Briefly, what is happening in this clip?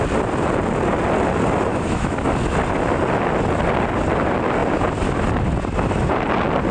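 Steady, loud wind buffeting the microphone of a moving motorcycle, with the ride's engine and road rumble mixed in underneath.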